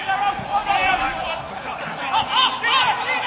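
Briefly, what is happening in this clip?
Several men's voices shouting and calling across an outdoor football pitch, overlapping one another, with a few dull knocks of a ball being played.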